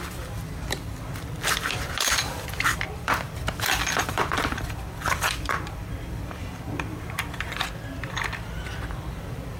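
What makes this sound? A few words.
cordless screwdriver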